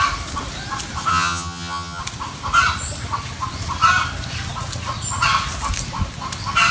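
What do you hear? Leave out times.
Free-range chickens clucking, short calls scattered throughout.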